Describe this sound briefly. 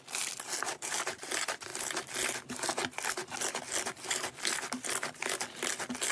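Hands squeezing, poking and kneading thick slime, making a run of sharp wet clicks and crackling pops.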